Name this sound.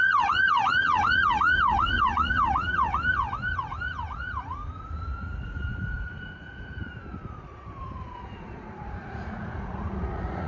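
siren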